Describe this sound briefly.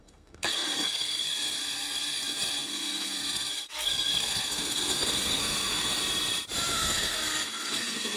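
Handheld power saw with a small cutting disc slicing through a thin perforated steel construction bracket.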